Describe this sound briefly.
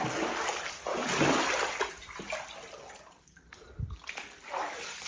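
Footsteps wading through shallow floodwater on an apartment floor, the water sloshing and splashing with each step.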